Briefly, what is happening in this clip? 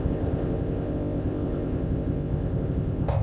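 Passenger boat's engine running steadily under way, a loud low hum over the rush of its churning wake.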